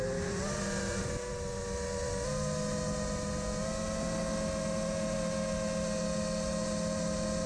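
FPV quadcopter's electric motors and props whining steadily as heard on board, several close pitches running together. The pitch wavers briefly at first, steps up slightly about two and a half seconds in, then holds level.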